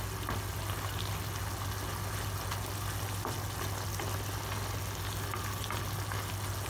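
Chicken and nemagari bamboo shoots sizzling in a non-stick frying pan over a steady low hum, with a wooden spatula stirring and clicking against the pan four times.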